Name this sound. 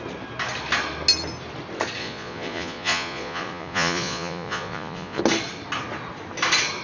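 metal clanking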